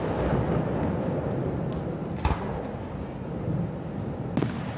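Aerial firework shells bursting: a light crack about halfway through and a sharp, louder bang near the end, over steady background noise.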